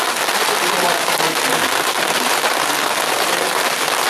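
Steady rain pattering, many small drops ticking, with faint voices in the background.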